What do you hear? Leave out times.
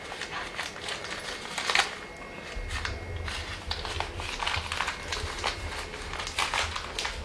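Newspaper wrapping crinkling and rustling in many short crackles as it is unwrapped by hand.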